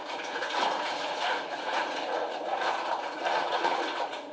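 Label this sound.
metal fittings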